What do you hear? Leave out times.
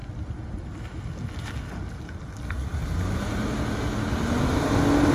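Ford F-650 medium-duty truck engine as the truck drives.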